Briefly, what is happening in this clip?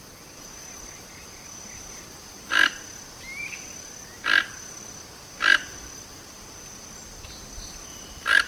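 Toco toucan calling.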